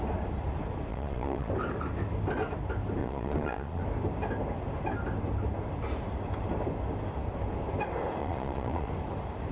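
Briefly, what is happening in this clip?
Electric train running at speed, heard from inside the driving cab: a steady rumble of wheels on rails and running gear, with a few sharp clicks along the way.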